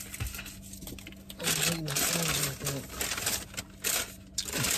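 Paper food wrappers and a takeout bag crinkling and rustling as food is unwrapped, loudest in the middle and again near the end, with a short hummed or murmured voice in the middle.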